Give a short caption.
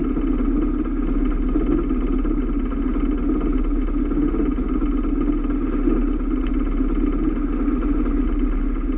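Boat engine running steadily, a constant unbroken drone.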